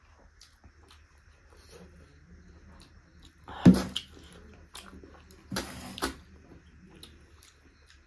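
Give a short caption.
Close-up eating of snail curry with the snails still in their shells: chewing and sucking, broken by many scattered sharp clicks and knocks.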